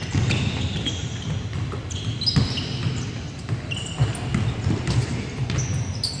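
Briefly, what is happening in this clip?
Basketball game on a hardwood gym floor: sneakers squeaking sharply and a basketball bouncing, echoing in a large hall.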